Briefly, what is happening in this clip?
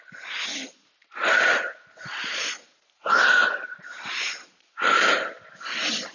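A woman's heavy breathing close to the microphone during squats.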